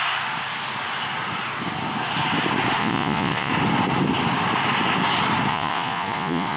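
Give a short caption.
New Holland CX8040 combine harvester working in standing wheat: a steady engine drone with the running hum of its machinery.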